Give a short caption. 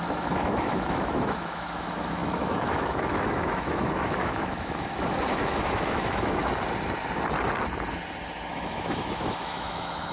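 Heavy diesel truck engine idling steadily, with wind buffeting the microphone.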